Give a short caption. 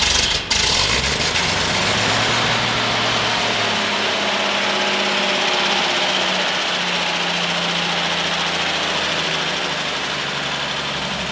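1968 Toyota FJ40 Land Cruiser's F-series inline-six running just after a cold start.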